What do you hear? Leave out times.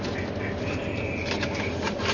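A Ryko Softgloss Maxx rollover car wash spraying water and foam over a car, heard from inside the cabin: a steady hiss of spray.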